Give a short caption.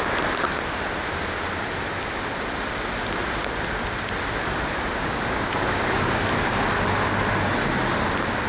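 Steady rushing of floodwater and heavy rain in a flash flood, a river in spate tearing between its banks, with a few brief sharp clicks.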